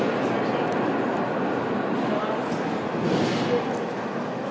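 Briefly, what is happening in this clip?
Cable-hauled funicular car rolling away uphill on its rails: a dense, steady rumble that gradually fades, with voices in the background.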